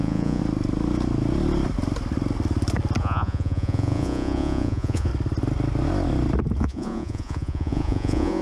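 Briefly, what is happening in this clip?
Enduro motorcycle engine pulling at low revs, the throttle opening and closing as the bike climbs a wet, rocky creek bed, with scattered knocks and clatter from the tyres and bike over stones.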